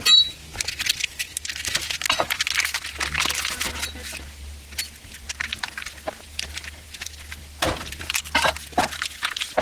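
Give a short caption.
Vacuum-sealed plastic cheese packet being peeled open by hand: faint, irregular crinkling and crackling of the plastic film with scattered small clicks.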